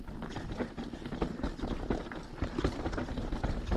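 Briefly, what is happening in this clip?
Mountain bike riding fast down a dirt downhill trail, heard from a camera on the rider: tyres rolling and skidding over dirt and roots, with the bike rattling over bumps.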